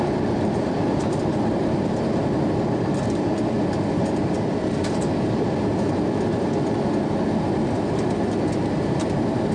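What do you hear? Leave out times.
Steady cabin noise of an Airbus A320-232 in flight, heard from a window seat over the wing: the drone of its IAE V2500 turbofans mixed with the rush of air past the fuselage, on descent.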